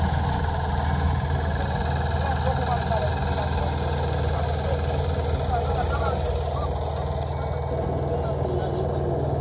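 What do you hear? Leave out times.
Small engine of a portable concrete mixer running steadily, under the chatter of many voices from a crowd.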